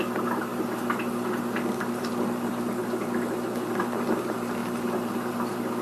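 Aquarium equipment running: a steady low hum with faint bubbling water and scattered small ticks over it.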